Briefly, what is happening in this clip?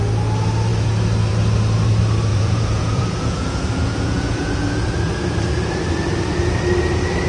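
Tokyu 8500 series electric train's Hitachi traction motors whining from inside the car as the train accelerates.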